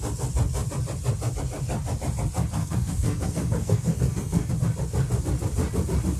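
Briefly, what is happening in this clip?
A steam-hauled train running, heard from one of its carriages, with a fast, even beat.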